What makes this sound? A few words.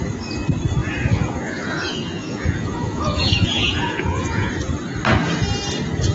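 bird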